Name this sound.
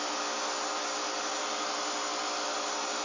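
router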